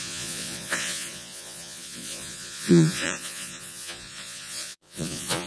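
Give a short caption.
Oiled chicken tikka pieces sizzling over hot charcoal: a steady hiss with a few sharp clicks.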